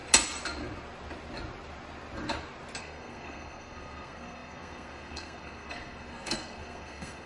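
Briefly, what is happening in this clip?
Scattered light metal clicks and knocks as steel parts for a doming press, a pipe coupling and cap with the sunflower center, are handled and lined up between the jaws of a bench vise.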